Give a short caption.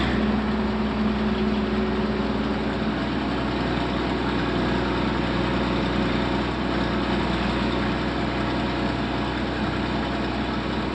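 1974 Poclain SC 150 hydraulic excavator's diesel engine running steadily at a loud, even pitch.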